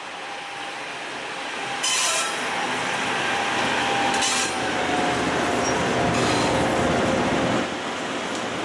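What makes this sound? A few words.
freight train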